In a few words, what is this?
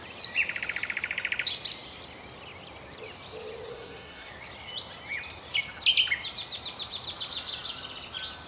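bird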